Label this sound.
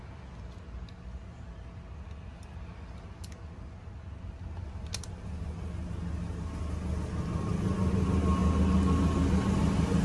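engine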